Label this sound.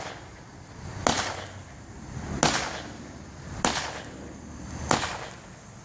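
fireworks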